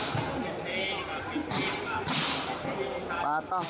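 A volleyball struck sharply by hand three times, once at the start and twice more about two seconds in, over a steady murmur of crowd chatter.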